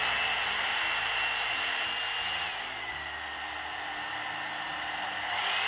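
Hot air blow brush running, its motor whining over a steady rush of air. A little after halfway the whine drops in pitch and goes a little quieter, then rises again near the end, as the brush is switched between its heat and speed settings.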